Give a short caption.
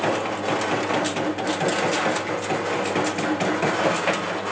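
Custard apple de-seeding machine running steadily: a motor hum under a continuous fast mechanical clatter.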